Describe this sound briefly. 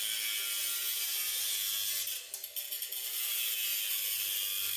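Cordless angle grinder with its disc biting into steel.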